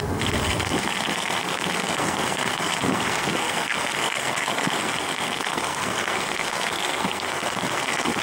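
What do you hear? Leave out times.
Steady rain falling.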